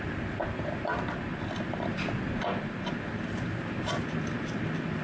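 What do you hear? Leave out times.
About five sharp metal clicks and knocks, spaced out, as the engine's clutch side cover is worked onto its oiled shafts.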